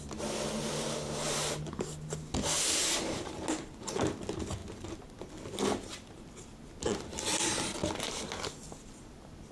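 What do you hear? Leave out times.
Plastic shrink wrap being torn and pulled off a cardboard motherboard box, tearing and crinkling in several spells, with sharp taps and clicks from the box being handled.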